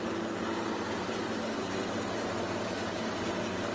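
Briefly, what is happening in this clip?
1997 Ficep 1221B CNC drilling line running, its vertical spindle drilling a hole through a steel I-beam flange: a steady machine drone with a low, even hum.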